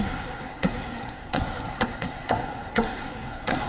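About eight sharp hand taps on the wooden body of a classical guitar, in an uneven, syncopated rhythm, beating out a hemiola pattern.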